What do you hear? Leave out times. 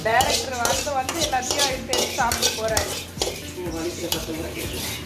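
A spoon stirring and scraping through food on a ceramic plate, with repeated clinks against the plate.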